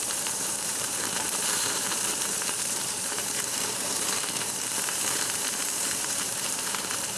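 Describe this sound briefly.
Slices of Jeju black pork sizzling steadily on a hot ridged cast-iron barbecue grill plate, fat spitting with an even hiss.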